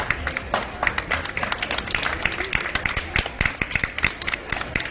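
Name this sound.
taps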